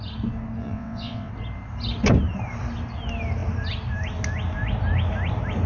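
One sharp snap about two seconds in, as pliers cut through the antenna's wire. After it, a bird sings a run of quick rising whistled notes, about four a second.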